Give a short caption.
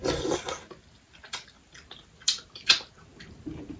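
Close-miked mukbang eating of boiled crawfish: fingers working crawfish in garlic butter sauce, shells being picked at and chewing, heard as scattered sharp clicks and short crackly bursts with brief pauses between.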